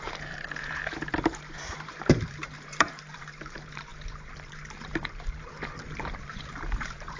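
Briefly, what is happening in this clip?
Small waves lapping against an aluminum jon boat's hull, under a faint steady hum. A few sharp knocks stand out.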